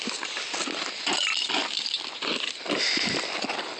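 Irregular clinks and crunches of broken glass shards and grit on gravelly ground.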